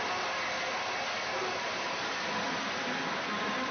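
Gold dredge working: a steady din of machinery and rushing water, with no distinct knocks or changes.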